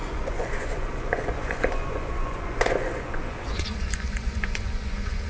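A metal spoon scooping thick, whipped urad dal batter from a steel bowl and dropping it into a plastic piping bag: soft, wet squishes and plops with a few short clicks.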